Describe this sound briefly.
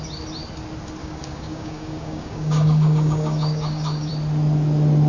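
Squirrel chattering at the dogs.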